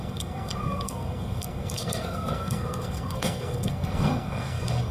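Small scattered clicks and taps of fingertips and small metal parts inside an opened iPhone 6s Plus as the battery connector's cover plate is set back in place, with one sharper click about three and a half seconds in.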